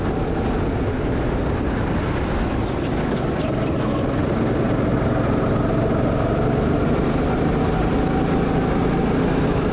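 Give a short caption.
Go-kart engine running on the throttle with wind rushing past, the engine pitch rising and falling gently with speed through the corners and down the straight.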